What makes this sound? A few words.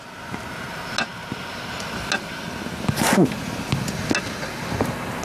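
rain and traffic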